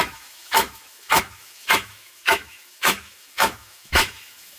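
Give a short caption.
Hammer blows on wooden joinery, knocking timber rails into mortise-and-tenon joints.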